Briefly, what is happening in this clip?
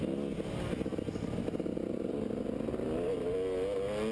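Motocross bike engine heard close up from a camera mounted on the bike, revving hard and dropping back over and over as the rider works the throttle and gears around the track, its pitch climbing and falling many times.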